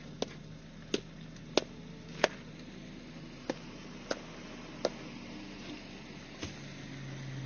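A series of about eight sharp knocks, one every two-thirds of a second or so, with a longer gap before the last one, over a steady low hum.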